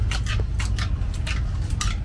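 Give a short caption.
Irregular light clinks and taps of a metal spoon against a small cup and plastic containers while food is dished up.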